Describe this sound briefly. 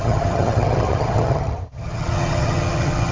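Suzuki SV400S's 90-degree V-twin engine running steadily while riding, with wind and road noise.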